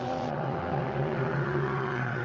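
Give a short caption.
Racing jet boat's engine at full throttle.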